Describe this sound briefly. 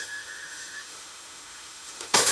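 A person whistling a slow, wandering tune, one note at a time.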